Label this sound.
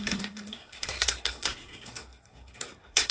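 robot arm toy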